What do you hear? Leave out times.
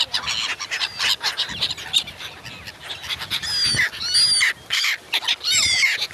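A large flock of black-headed gulls calling, with many shrill cries overlapping continuously.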